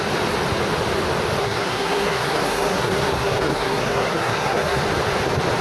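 Surf breaking and washing over shore rocks in a steady rush of water, with wind buffeting the microphone.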